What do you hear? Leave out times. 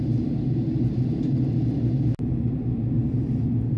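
Steady cabin noise of a Boeing 767-400ER in descent, heard from a window seat over the wing: the low rumble of the engines and airflow.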